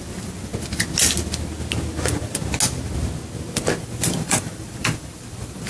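Scattered light clicks and taps, about half a dozen, as a rubber balloon is fitted over the mouth of a glass test tube standing in a wooden rack. The loudest click comes about a second in.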